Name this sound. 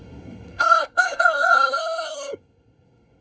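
rooster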